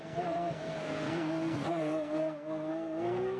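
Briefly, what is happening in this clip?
Porsche 997 GT3 rally car's 3.6-litre flat-six running hard at high revs, its pitch wavering and climbing as the throttle is worked through a gravel corner. It breaks off sharply a few times, the brief cuts of gearshifts on the sequential box.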